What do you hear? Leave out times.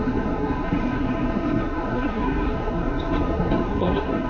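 Steady drone of a vehicle on the move.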